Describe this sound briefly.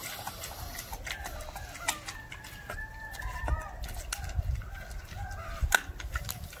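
German shepherd puppy chewing raw chicken quarter, the bone and meat cracking in sharp irregular clicks, with birds calling in the background.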